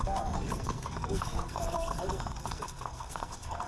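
Mule hooves clip-clopping on a paved road, a steady run of irregular knocks.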